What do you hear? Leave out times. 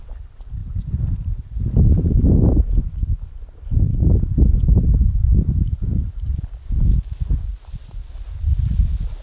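Loud, irregular low rumbling bursts from a camera carried by someone walking through a grassy field: wind buffeting the microphone, mixed with footsteps and the brush of grass.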